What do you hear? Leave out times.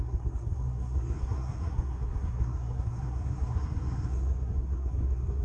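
Snowmobile engine idling steadily, a low, fast, even pulsing.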